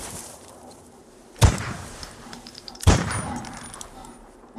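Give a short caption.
Rifle gunfire.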